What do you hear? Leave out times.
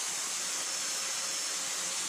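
Workshop machinery running steadily: an even electric whir with a strong high hiss that does not change throughout.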